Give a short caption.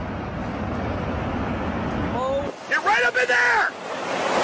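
Strong wind from a close tornado buffeting the microphone: a dense low rumble.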